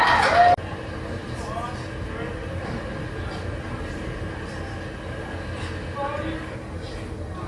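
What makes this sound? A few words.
baseball bat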